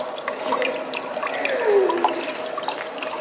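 Small stone courtyard fountain with its water jet splashing and trickling steadily into the basin, with many small drips. A brief falling tone sounds faintly in the background about halfway through.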